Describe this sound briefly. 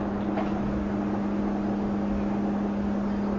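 Steady low hum with a constant droning tone, as of machinery or ventilation running inside the steel hull of a submarine.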